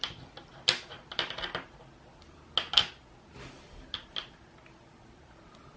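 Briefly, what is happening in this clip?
Small hard plastic toy crystals clicking and tapping against each other and the fingers, a handful of separate sharp clicks.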